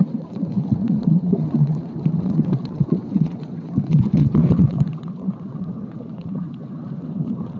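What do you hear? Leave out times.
Muffled water noise heard with the microphone under the surface.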